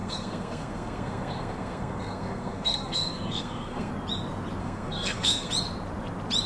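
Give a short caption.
Small birds chirping again and again over a steady outdoor background hiss.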